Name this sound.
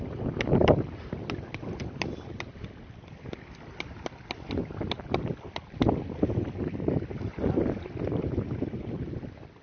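wind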